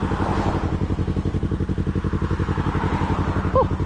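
Yamaha YZF-R3's parallel-twin engine running steadily as the bike is ridden, its exhaust pulses coming in a fast, even stream.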